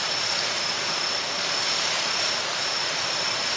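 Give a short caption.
A night insect, cricket-like, singing one continuous high note without a break, over a steady rushing hiss.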